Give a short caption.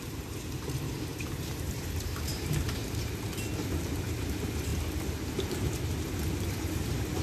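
Low rumble of an approaching GEA-class diesel-electric locomotive hauling a passenger train, growing slowly louder, with faint scattered ticks.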